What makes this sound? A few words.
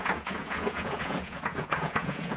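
trowel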